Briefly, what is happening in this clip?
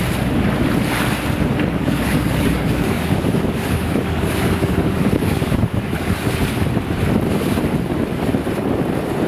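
Steady wind buffeting the microphone over sea water washing and splashing, with a faint low steady hum underneath.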